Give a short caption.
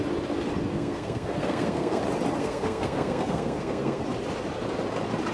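Steam excursion train's tender and passenger cars rolling past at close range, a steady clickety-clack of wheels over rail joints.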